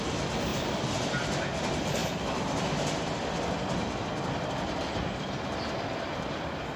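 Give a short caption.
MBTA Orange Line subway train pulling out of the station.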